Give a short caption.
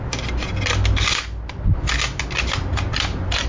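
Irregular clicks, clacks and knocks of a WE MSK gas blowback airsoft rifle's parts being handled and taken apart, pieces knocking together and set down on the bench, over a low steady hum.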